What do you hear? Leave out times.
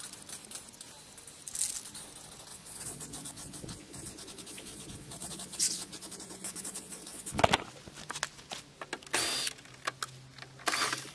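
Scattered clicks, taps and light rattles of hand tools and small car parts being handled, at uneven intervals, over a faint low hum.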